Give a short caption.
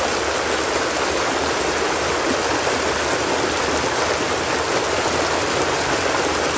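Flowing stream water running with a steady, unbroken rushing sound.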